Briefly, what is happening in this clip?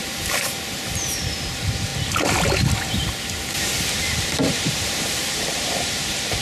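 A landing net is dipped and lifted out of the water with a small fish in it, making splashing and dripping water sounds.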